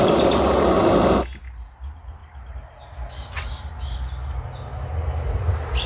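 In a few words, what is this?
blowtorch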